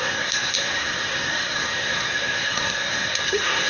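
Two small sharp clicks of hard plastic toy parts, then a few softer ticks, as a backpack is pressed onto a small plastic action figure, over a steady faint electrical hum with a thin high whine.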